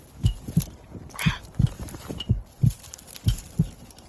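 A string of low, dull thumps, some in pairs at about two a second, with a brief rustle partway through. The sound comes from a handheld phone being knocked and handled as someone climbs a chain-link fence.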